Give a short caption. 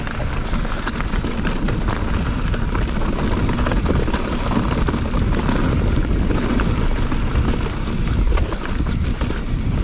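Mountain bike riding fast down a rough, rocky trail: steady wind rush on the microphone, with the tyres rolling over rock and the bike clattering in many small knocks.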